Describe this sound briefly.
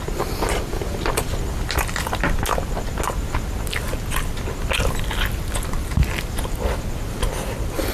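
Close-miked chewing and biting of roast chicken eaten by hand: a dense run of sharp, irregular mouth clicks and crunches.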